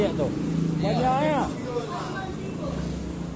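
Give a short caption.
Open fish-market hall.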